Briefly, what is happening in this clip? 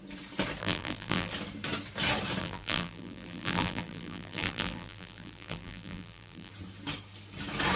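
Dishes, pans and cutlery clattering and clinking as they are handled and washed at a kitchen sink, with many quick knocks.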